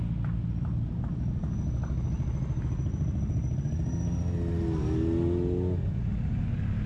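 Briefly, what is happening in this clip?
Motorcycle engines running at low speed in a slow procession.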